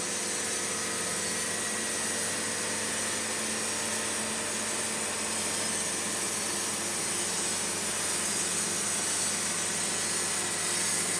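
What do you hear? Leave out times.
Wood-Mizer LT70 Wide bandsaw mill running on its diesel engine, the band blade cutting steadily along a cherry cant.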